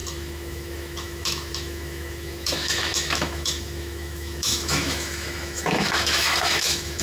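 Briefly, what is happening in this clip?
Light clicks of multimeter probe tips tapping on a circuit board's solder points, growing more frequent.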